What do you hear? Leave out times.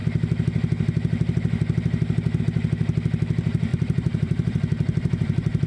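Honda Click scooter's single-cylinder four-stroke engine idling steadily through an aftermarket SC Project exhaust fitted with its silencer insert, an even, fast-pulsing exhaust note with no revving.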